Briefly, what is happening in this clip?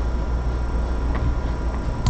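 Computer mouse clicking: a few faint, sharp clicks, several of them in quick pairs, over a steady low electrical hum.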